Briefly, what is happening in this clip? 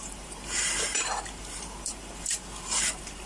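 Sparse, irregular clicks and scrapes of a metal spoon against a cooked crab's shell as the roe and meat are scooped out, with quiet chewing in between.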